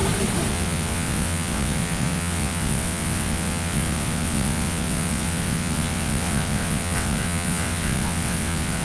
Trije ribniki, Maribor, Slovenia - corners for one minute
one minute for this corner: Trije ribniki